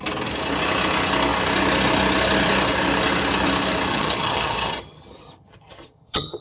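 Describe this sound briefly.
A cordless power tool run on bolts under a vehicle while a transmission is taken out.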